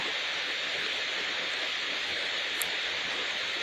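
Steady, even background hiss with nothing else in it apart from one faint tick about three seconds in.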